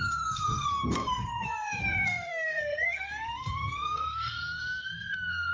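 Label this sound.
siren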